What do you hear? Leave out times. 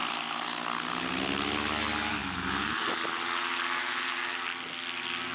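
Paramotor engine and propeller throttled up for a takeoff run.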